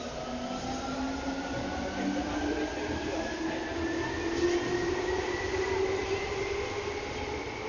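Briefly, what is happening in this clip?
Seibu 2000 series electric train running under power, heard loud from inside the car. The whine of the traction motors and gears rises steadily in pitch as the train accelerates.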